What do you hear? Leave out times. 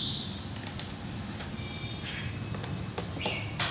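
Background ambience: several short, high bird-like chirps over a steady low rumble, with a few sharp clicks.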